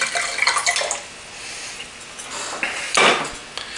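Red wine pouring from a glass bottle into a wine glass for about the first second, fading out, then a single sharp knock about three seconds in as the bottle is set down on the table.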